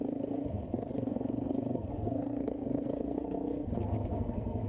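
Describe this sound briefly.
Dirt bike engine running under constantly changing throttle.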